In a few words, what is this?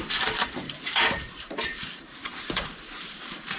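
footsteps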